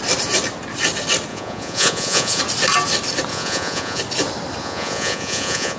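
Silicone spatula scraping the inside of a stainless steel stand-mixer bowl and the flat beater in quick, irregular strokes, thinning out after about three seconds.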